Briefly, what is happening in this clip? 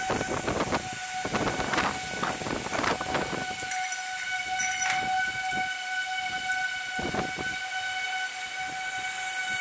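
Tornado winds gusting in repeated loud surges, over a steady high whistle-like tone held throughout.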